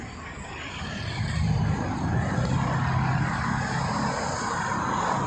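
A vehicle engine running nearby: a steady hum that grows louder about one and a half seconds in and stays up.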